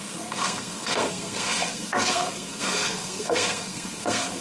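Wooden spatula stirring and scraping badi (sun-dried lentil dumplings) frying in a little oil in a nonstick kadai, with a faint sizzle. A short scrape or knock comes every half second to a second as the dumplings are roasted until they brown.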